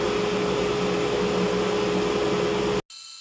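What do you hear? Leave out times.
Shop dust collector running with a steady rushing hiss and hum.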